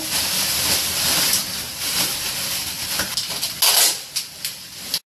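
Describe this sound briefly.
Thin clear plastic garment bag crinkling and rustling as a gown on a hanger is pulled out of it.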